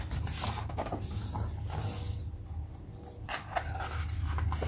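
Pages of a large hardcover picture book being turned by hand: faint paper rustling and sliding, in two stretches with a short pause in the middle.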